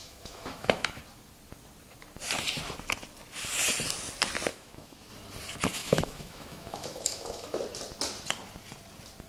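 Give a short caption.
A Prague ratter worrying a scrap of rubbish in its mouth: intermittent rustling bursts with sharp clicks and chewing sounds.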